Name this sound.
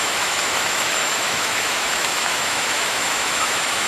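rooster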